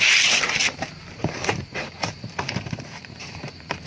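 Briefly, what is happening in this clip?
Cardboard box being handled and closed: flaps pressed and rubbed.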